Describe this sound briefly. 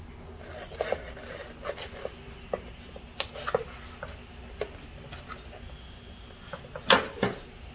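Handling knocks and small clicks of a rolled plastic chopping mat and a wire napkin holder being moved and set down on a table.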